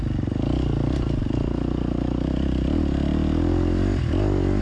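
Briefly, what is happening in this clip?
Dirt bike engine revving up and down repeatedly under race riding, with clatter and a few sharp knocks from the bike.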